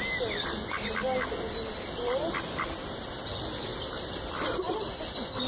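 Mallard ducks quacking faintly, a few short scattered calls.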